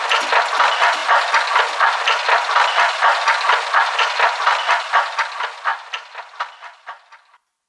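Rhythmic clicking, about four even ticks a second, fading away to nothing.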